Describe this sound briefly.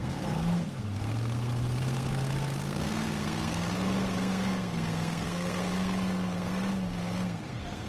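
Off-road rock bouncer buggy engine revving hard in quick up-and-down bursts.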